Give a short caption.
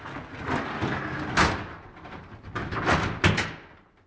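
A door being moved.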